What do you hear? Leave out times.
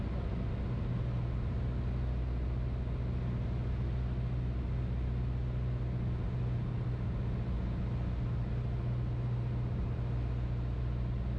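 Piper Cherokee PA-28-140's four-cylinder Lycoming engine and propeller droning steadily, heard inside the cabin as a constant low hum.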